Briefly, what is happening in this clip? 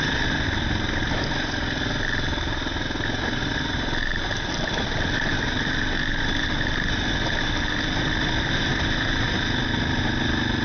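Adventure motorcycle's engine running steadily while riding along a dirt forest track, with tyre and road noise from the gravel; the engine note swells briefly a few times as the throttle opens.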